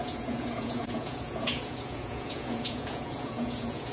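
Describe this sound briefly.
Shower water running steadily, with occasional brief splashes.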